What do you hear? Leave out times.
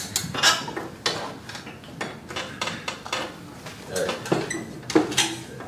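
Irregular clicks and taps of typing on a laptop keyboard, in quick clusters with short pauses between them.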